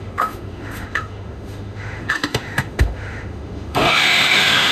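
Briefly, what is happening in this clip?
Steel jar and lid clinking and knocking as chopped garlic, ginger and onion are loaded.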